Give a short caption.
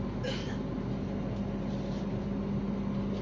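Passenger train running, heard from inside an executive-class coach: a steady rumble under a constant low hum, with a few scattered sharp clicks.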